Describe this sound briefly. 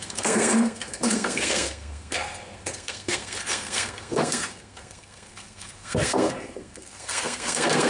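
Rough stones being picked off a pile and dropped into a steel wheelbarrow: irregular clattering of rock on rock and clanks of rock on the metal tray, coming in clusters with short pauses between.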